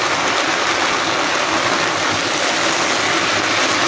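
Vegetables and freshly added sliced button mushrooms sizzling steadily in a pan on low heat, with a few faint stirring clicks near the end.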